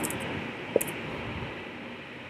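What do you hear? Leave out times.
A few faint computer keyboard and mouse clicks in small scattered clusters over a low steady hiss, as text is cut and pasted in a form.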